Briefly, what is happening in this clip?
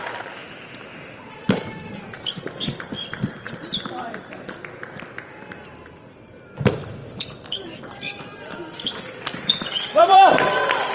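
Table tennis rallies: the celluloid-type ball clicks sharply off the paddles and the table, with a background murmur of voices in the hall.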